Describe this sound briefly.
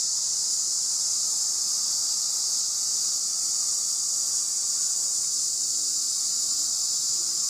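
Steady, unbroken high-pitched buzzing of an insect chorus, such as cicadas or crickets in the trees.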